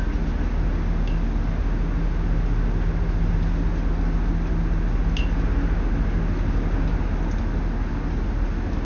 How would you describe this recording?
some water tube on the pathway